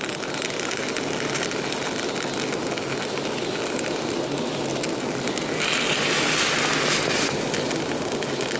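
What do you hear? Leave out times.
Thin twig kindling in the split of a Finnish candle log catching fire: faint, irregular crackling.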